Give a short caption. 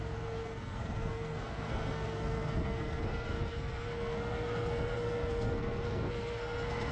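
New Holland T7.315 tractor's six-cylinder diesel engine running steadily under load as it pulls a seven-furrow plough through the soil, with a held whine above the engine note.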